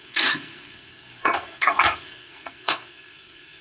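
Plastic cutting plates clicking and knocking as they are handled and fed through a small hand-crank die-cutting machine. The loudest knock comes about half a second in, followed by four lighter clicks over the next couple of seconds.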